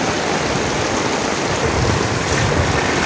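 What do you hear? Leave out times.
Floodwater rushing along a street in heavy rain: a steady, even wash of noise from the current and the downpour.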